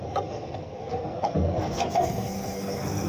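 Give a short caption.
Electric forklift running with a steady low hum.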